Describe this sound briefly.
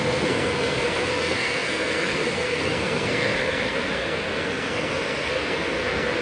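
Electric go-karts racing on an indoor track: a steady hum of motors and tyres, with faint high motor whines rising and falling as karts pass.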